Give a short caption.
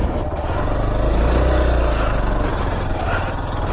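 Hero XPulse 200 4V's single-cylinder engine running under load while the motorcycle rides up a rough off-road track. The engine note rises and falls with the throttle, over frequent knocks and rattles from the bike on the uneven ground.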